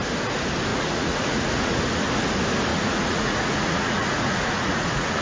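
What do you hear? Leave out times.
Loud, steady rush of air over the onboard camera of an RC model Rafale B jet in flight, mixed with its TJ74 turbine running.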